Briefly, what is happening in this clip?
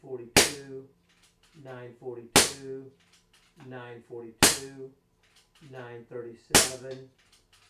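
Air Arms S510 XS TDR .22 PCP air rifle.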